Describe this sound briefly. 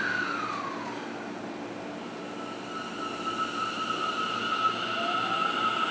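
An electric commuter train, a Tokyo Metro 10000 series, stands with a steady hum.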